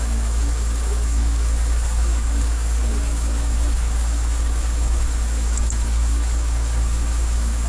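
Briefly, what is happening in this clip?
Steady low electrical hum with a constant hiss of recording noise, and a few brief faint high ticks.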